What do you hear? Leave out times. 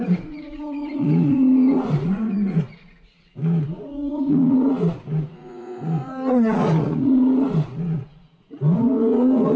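African lions roaring a territorial bout.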